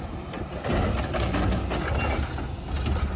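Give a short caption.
Mack LR garbage truck with a Heil side-loading body at work, its engine running under a run of loud bangs and crashes as refuse is loaded and packed in the hopper.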